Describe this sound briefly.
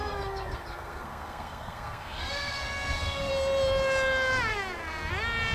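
Buzzing whine of a radio-controlled foam model jet's electric motor and propeller in flight, rising and falling in pitch as the throttle changes.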